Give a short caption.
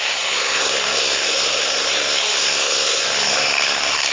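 Cordless SDS-plus rotary hammer chiselling, its hammer blows fast and even, in several bursts.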